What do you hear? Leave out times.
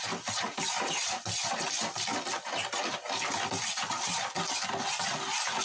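Spoon stirring and scraping quickly around a stainless steel bowl, mixing a runny batter base of milk and sugar as the sugar is dissolved. The scraping is continuous, with a few short breaks.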